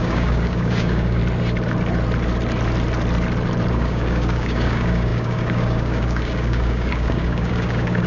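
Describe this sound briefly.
Sport-fishing boat's engine running with a steady low drone, over the even wash of water along the hull.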